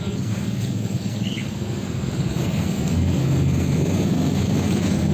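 A motor vehicle's engine running steadily, a low hum that grows a little louder about halfway through. A single short bird chirp comes about one and a half seconds in.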